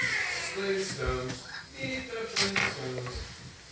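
A voice humming a tune in short, steady held notes, with a sharp click about two and a half seconds in.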